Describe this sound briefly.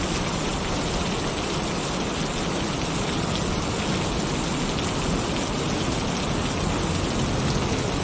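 Heavy rain drumming steadily on a metal tin roof.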